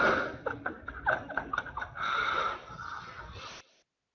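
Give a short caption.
A man gagging and retching.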